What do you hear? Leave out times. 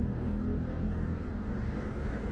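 Road traffic on a wide city street: a steady rumble of passing vehicles.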